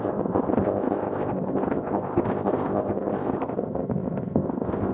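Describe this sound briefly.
Strong mountain wind buffeting the microphone.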